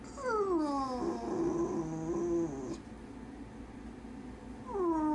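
Pit bull whining for food: a long call that slides down in pitch and then holds steady for about two seconds, then a second call of the same shape starting near the end.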